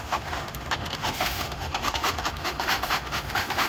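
Footsteps crunching through dry leaves and pine needles: a run of quick, irregular crunches.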